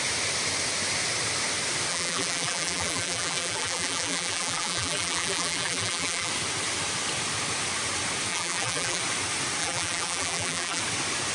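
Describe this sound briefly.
Shallow rocky stream running steadily over and between boulders and stones, an even rushing of water with no change throughout.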